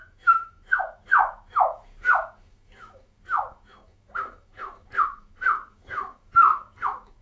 Sound effects > Human sounds and actions
Alien - Cheer 5 Whistling Chirp
alternate, experimental, FR-AV2, individual, indoor, NT5, original, single, weird, XY